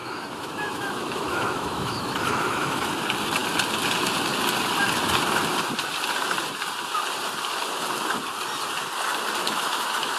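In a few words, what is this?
coot chick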